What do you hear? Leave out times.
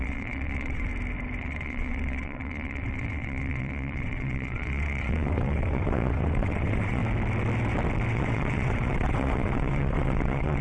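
Quadcopter's electric motors and propellers buzzing close to the onboard camera.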